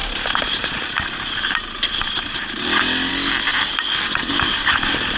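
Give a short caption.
Dirt bike engine running and revving up and down as the bike rides a rough trail, with many sharp knocks and rattles from the bike jolting over bumps.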